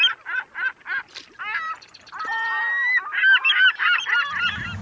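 Birds calling: a quick run of short repeated calls, about four a second, then a busier stretch of overlapping calls. A low steady hum comes in near the end.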